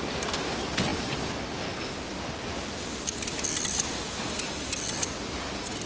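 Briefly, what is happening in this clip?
Low, steady rumble of subway-station ambience.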